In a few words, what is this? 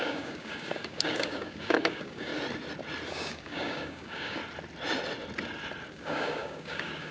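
breathing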